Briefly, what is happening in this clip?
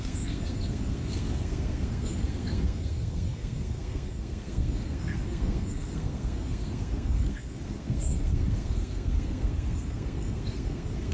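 Outdoor ambience: a low, uneven rumble of wind on the microphone, with a few faint, short, high bird chirps scattered through it.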